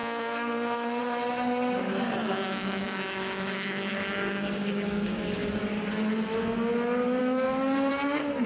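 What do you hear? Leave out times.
Touring race car engines running hard, the engine note climbing under acceleration and dropping back at gear changes several times.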